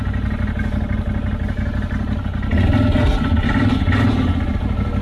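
CFMoto CForce 800 ATV's V-twin engine running steadily under way. About halfway through it gets louder for a second and a half as the throttle opens, then eases back.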